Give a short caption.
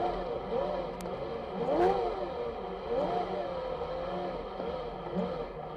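Segway's electric drive motors whining, the pitch rising and falling over and over as the rider speeds up and slows.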